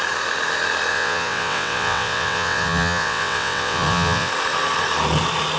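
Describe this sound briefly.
DeWalt DW331 corded jigsaw cutting through a board, its motor running steadily under load with a dust extractor drawing through its hose.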